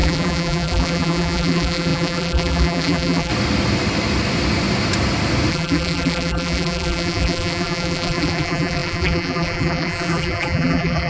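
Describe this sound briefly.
Vehicle engine running with steady road noise: a low, even hum under a constant hiss.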